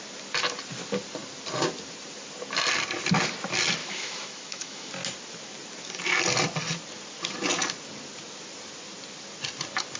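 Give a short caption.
Hard plastic parts of a Transformers Megatron action figure clicking and scraping as its joints are turned and folded by hand: scattered sharp clicks and a few short rustling scrapes.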